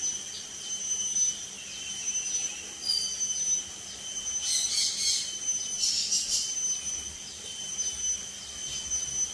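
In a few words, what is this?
insect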